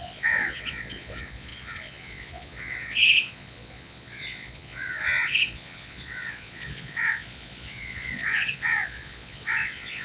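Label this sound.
insects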